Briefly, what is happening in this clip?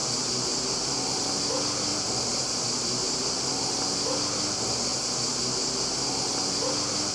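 Steady, high-pitched chorus of cicadas.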